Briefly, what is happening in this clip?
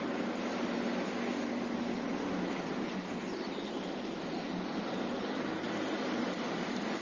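Fertilizer bagging machine and its inclined belt conveyor running, feeding fertilizer into the hopper and down the filling spout into a sack.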